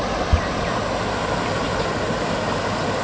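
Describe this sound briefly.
Steady rushing and splashing of a pond's fountain aerator churning the water.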